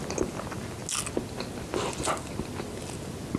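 A person chewing braised pork close to the microphone: wet mouth smacks and clicks at irregular intervals, with a louder noisy burst about a second in.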